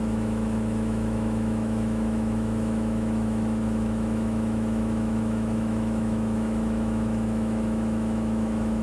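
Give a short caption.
Motorboat engine running at a constant speed under the load of towing a tube: a steady, unchanging hum over the rush of the churning wake.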